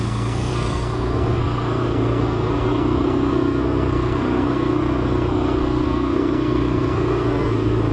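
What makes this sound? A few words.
dirt bike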